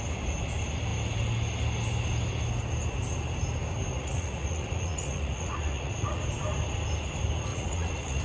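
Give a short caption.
Steady high-pitched chirring of crickets over a low steady hum.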